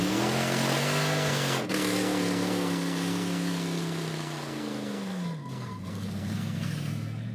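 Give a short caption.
Lexus 1UZ-FE 4.0-litre V8 in a rear-wheel-drive Mitsubishi Pajero, revved up and eased off again and again while spinning doughnuts, so its pitch rises and falls in repeated sweeps. Under it runs the rushing noise of the rear wheels spinning in loose dirt.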